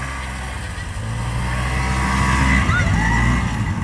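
Snowmobile engine running steadily as the machine drives past, getting louder as it comes near and easing slightly near the end.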